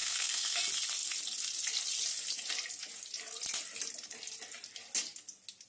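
Whole spices (green and black cardamom, cinnamon, cloves, star anise) sizzling in hot oil in a steel kadai just after being tipped in, stirred with a metal spatula. The sizzle is loudest at the start and dies down over the next few seconds, with scattered crackles and a sharper pop near the end.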